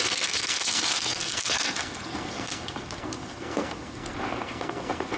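Clear plastic shrink-wrap crinkling and tearing as it is peeled off a cardboard notebook box, busiest in the first two seconds, then dying down to a few faint clicks of the box being handled.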